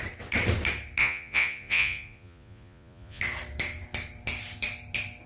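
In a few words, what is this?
finger snap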